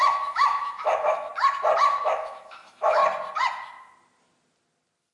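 Dog barks: a quick run of short, high yaps, a brief pause, then two more.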